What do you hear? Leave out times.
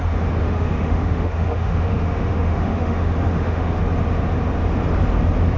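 Steady engine and tyre noise inside the cabin of a car cruising on a highway: a deep, even drone with a thin steady tone above it.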